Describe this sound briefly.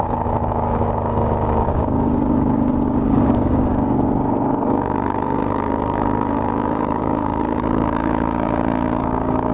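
Harley-Davidson Dyna Street Bob's V-twin through a Bassani Road Rage 2-into-1 exhaust, cruising steadily at freeway speed.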